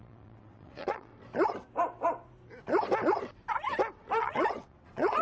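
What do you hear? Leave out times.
Dog barking and yipping: one short rising call.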